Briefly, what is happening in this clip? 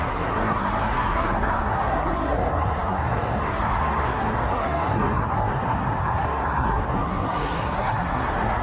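Steady, even roar of wind and road noise picked up by a bicycle-mounted action camera while riding, mixed with motor traffic, with no breaks.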